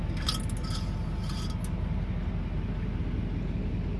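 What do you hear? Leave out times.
Service truck engine idling steadily, left running to jump-charge the scraper's dead batteries.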